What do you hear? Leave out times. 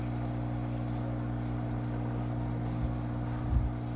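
Hot air rework station blowing hot air onto a laptop motherboard, its airflow turned down to setting 5.5.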